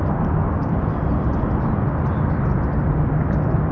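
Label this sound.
ambient noise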